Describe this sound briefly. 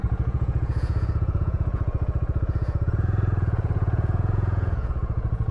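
Bajaj Dominar 400's single-cylinder engine running as the motorcycle pulls away and rides at low speed, a steady pulsing exhaust note.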